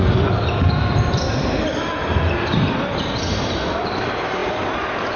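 Crowd voices and shouting in a gymnasium during a basketball game, with a basketball being dribbled on the hardwood court and short high squeaks of sneakers on the floor.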